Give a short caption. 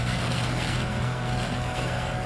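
A steady low mechanical hum, with a few faint rustles and soft clicks over it.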